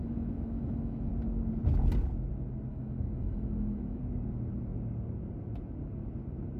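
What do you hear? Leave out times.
Car cabin noise while driving.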